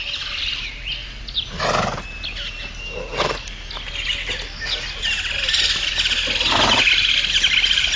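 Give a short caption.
Horses calling.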